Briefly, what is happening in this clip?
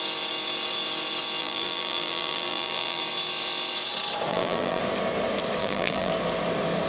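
IKA MF 10 micro fine grinder running, a steady high whine of many tones over a hiss.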